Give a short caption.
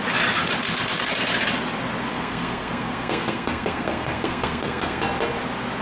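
Metal knocks and clanks from a stainless-steel chocolate guitar cutter and a metal tray as a chocolate slab is set onto the cutter's base.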